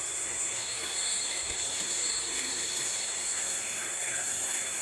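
Tropical rainforest ambience: a steady high insect drone with two thin, unbroken insect tones that come back in about half a second in, over an even hiss.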